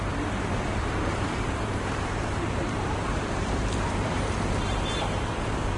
Recorded on the hotel roof in Shenzhen, China. October 2016.
ZOOM H2n MS mode. Sorry for some wind.